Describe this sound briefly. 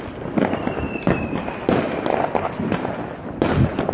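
Fireworks set off at many nearby houses: a continuous barrage of overlapping bangs and crackles.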